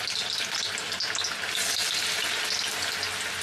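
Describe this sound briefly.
Small whole-prawn pakoras deep-frying in hot oil in a karahi.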